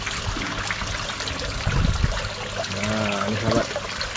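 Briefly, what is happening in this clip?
Water pouring steadily from an inlet pipe into a tarp fish pond, with tilapia splashing at the surface as they take feed pellets.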